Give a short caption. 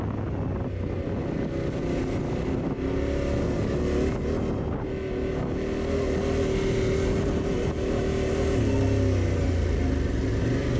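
A 2021 Yamaha Tenere 700's parallel-twin engine running while riding. Its pitch steps up and down as the throttle and gears change, over a rushing noise.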